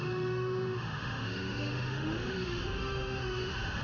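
Snowmobile engine running at high revs, heard from the rider's seat over a steady rush of wind and snow. The pitch climbs and holds, rises again about two seconds in, then drops off just before the end.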